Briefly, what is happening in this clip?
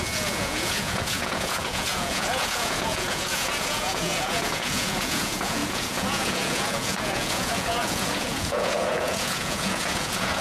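Fire hose streams spraying onto a burning scrap and rubbish pile: a steady rushing hiss full of sharp crackles and pops, with voices in the background.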